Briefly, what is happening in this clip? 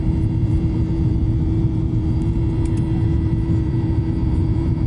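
Steady engine and airflow noise heard inside an airliner cabin in flight: a low rumble with one constant droning tone.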